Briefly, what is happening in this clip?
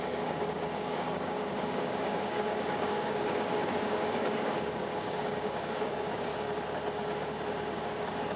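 Inside a 2002 Blue Bird CS transit bus cruising at highway speed: the steady drone of its Cummins ISL9 diesel and Allison B400R automatic transmission mixed with road and tyre noise.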